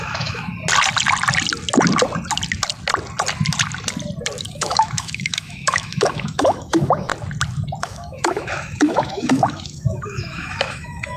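Rapid, irregular splashing and dripping of water in the shallows at the bank. It starts in a burst about a second in and thins out toward the end.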